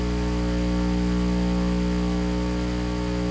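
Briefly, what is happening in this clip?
Steady electrical mains hum on the sound feed.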